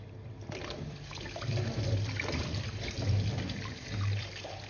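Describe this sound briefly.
Liquid trickling and splashing: dark sweet-and-sour pickling brine, stirred with a ladle in a steel pot and poured into a glass jar of striped cucumber pieces and chillies.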